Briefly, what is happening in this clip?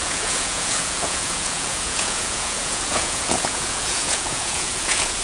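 Steady rush of creek water.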